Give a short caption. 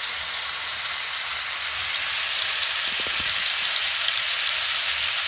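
Minced meat sizzling in a frying pan on a portable gas stove.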